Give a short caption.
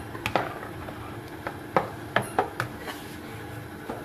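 A plastic spoon stirring yogurt in a bowl, knocking and scraping against the bowl in irregular sharp clicks.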